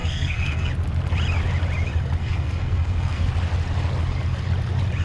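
Wind buffeting the microphone as a steady low rumble, over the wash of inlet water against the jetty rocks. Faint high wavering calls come and go near the start and again a second or two in.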